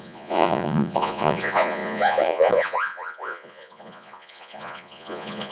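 Water running from a bottled-water dispenser's tap into a glass. Over the first three seconds or so people laugh loudly over it, then the water runs on more quietly.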